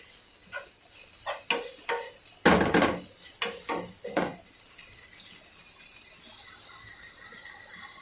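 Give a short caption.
Plastic spatula scraping and knocking against a nonstick pot as chopped onions sautéing in oil are stirred, over a low sizzle.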